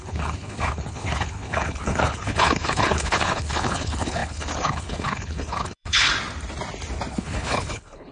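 Horse cantering on a sand arena, its hoofbeats falling in a steady rhythm of about two to three strides a second. The sound breaks off briefly about six seconds in and is followed by a short, loud rush of noise.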